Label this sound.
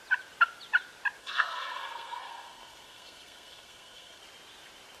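turkey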